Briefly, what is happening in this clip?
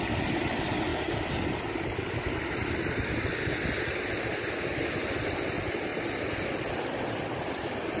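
Creek water rushing steadily over a small rock-ledge waterfall and shallow riffles across flat bedrock.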